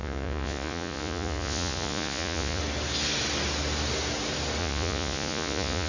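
Steady hiss and sizzle from a hot grill with pineapple slices cooking on the grates, growing louder about two and a half seconds in. Under it runs a low hum that pulses about once a second.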